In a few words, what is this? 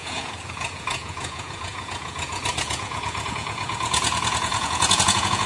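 tractor engine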